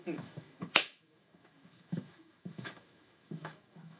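A single sharp hand clap about a second in, used as a slate mark to sync the take.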